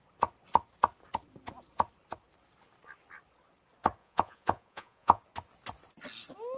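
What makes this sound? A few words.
chopping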